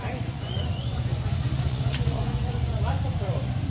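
Steady low rumble of an idling vehicle engine close by, with faint voices of passers-by and a short high chirp about one and a half seconds in.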